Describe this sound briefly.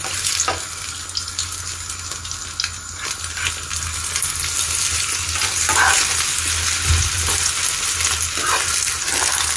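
Beaten egg omelette frying in oil in a nonstick pan over a lowered flame, with a steady crackling sizzle. A few light taps and scrapes of a fork against the pan are heard as the omelette is folded.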